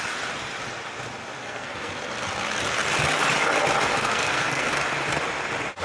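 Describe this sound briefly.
MTH Blue Comet model train rolling along its track: a steady rattling rumble of wheels and motor with a fast, even clicking rhythm.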